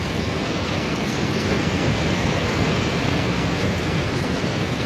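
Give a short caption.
Waterfall and river rapids rushing: a loud, steady noise of falling and churning white water.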